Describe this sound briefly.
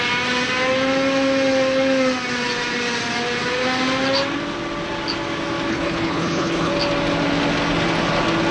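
CLAAS Jaguar 940 self-propelled forage harvester working under load while chopping grass: a loud machine whine, with several tones whose pitch wavers slightly with the load.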